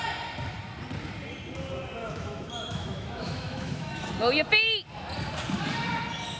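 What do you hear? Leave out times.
Basketball game on a hardwood gym floor: the ball is dribbled while sneakers squeak.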